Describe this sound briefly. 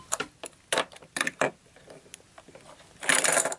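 Chunky plastic toy blocks clicking and knocking as they are handled.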